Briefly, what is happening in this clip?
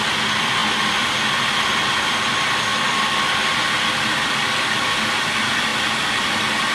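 Countertop food processor running steadily at full speed, its blade pureeing soft boiled fennel, a constant motor whine with held tones.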